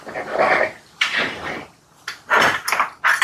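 Hand-twisted spice grinder crunching in short, irregular bursts, coming quicker and sharper in the second half.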